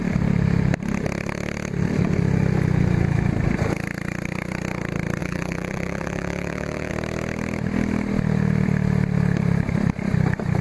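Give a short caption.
Racing kart's engine running hard through a lap, heard from a camera mounted on the kart, its pitch climbing under acceleration and falling when the throttle is lifted. A few short knocks break in along the way.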